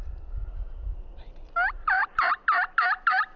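Wild turkey calling: a short run of quick notes right at the start, then, about one and a half seconds in, a longer run of about eight evenly spaced notes lasting two seconds. A low rumble sits under the first half.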